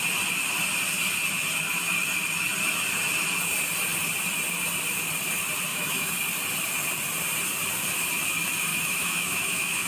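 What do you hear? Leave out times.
Large vertical sawmill band saw running and ripping a neem log lengthwise: a steady high whine over the machine's running noise.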